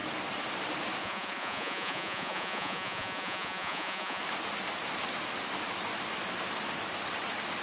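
Steady rain from a thunder shower, with a few sharp clicks near the end.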